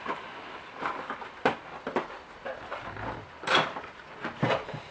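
A small cardboard box being handled and opened: scattered light taps and rustles of cardboard, the loudest about three and a half seconds in.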